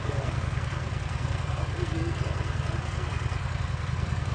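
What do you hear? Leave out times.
A motorcycle engine idling steadily.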